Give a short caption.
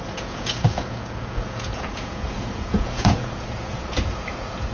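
A few sharp clicks and knocks from handling and movement in a small room.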